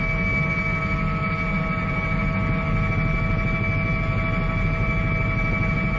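Helicopter in flight heard from inside the cabin: a steady high turbine whine of several held tones over a low rotor rumble.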